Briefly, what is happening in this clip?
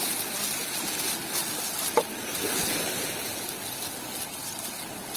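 Steady wash of surf and wind on a beach.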